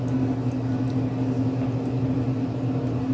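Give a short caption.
Steady low machine hum, unchanging throughout, like a household appliance or fan running.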